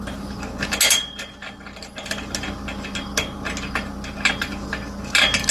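Metal ratchet-strap buckle handled while a strap is threaded through it: sharp metallic clicks and clatter, loudest about half a second in and twice near the end, with small scattered ticks between.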